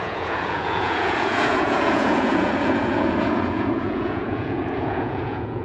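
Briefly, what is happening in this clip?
An uncrewed jet aircraft's engine noise swells and fades as it climbs past after takeoff.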